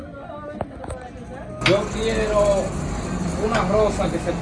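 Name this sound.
voices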